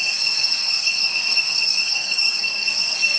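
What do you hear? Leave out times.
A steady, high-pitched insect chorus.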